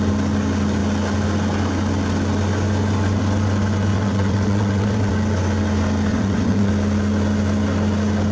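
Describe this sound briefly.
CAT 336D2 hydraulic excavator's diesel engine running steadily, a loud, even low drone with no marked revving or knocks.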